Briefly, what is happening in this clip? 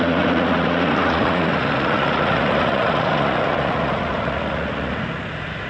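Tractor engine running at a steady pitch.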